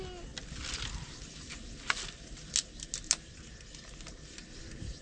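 Dry sticks and brush being handled, with scattered sharp snaps and crackles over a low rustle. A short falling vocal sound comes at the very start.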